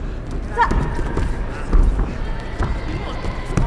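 Freestyle wrestlers hand-fighting on the mat: scattered slaps and thuds of hands and feet, the loudest about two seconds in, with a shout about a second in.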